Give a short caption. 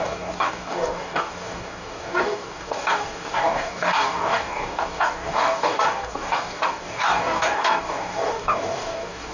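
Irregular clattering and knocking of hard objects, many sharp strikes at an uneven rate, over a faint steady hum.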